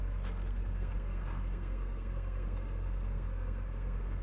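Pickup truck engine idling with a steady low rumble as the truck backs slowly under a fifth-wheel trailer's pin box toward the hitch.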